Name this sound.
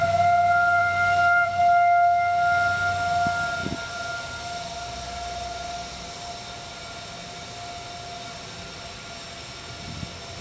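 warning siren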